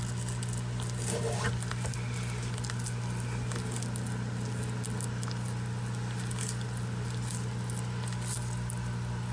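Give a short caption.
Horsfield tortoise biting and chewing a leafy green: soft, irregular crunching clicks, with a few louder snaps, over a steady low hum.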